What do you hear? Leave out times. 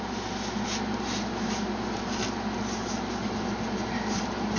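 Steady mechanical hum from an unseen machine, with knocks and scrapes as a panel is fitted into a compartment by hand.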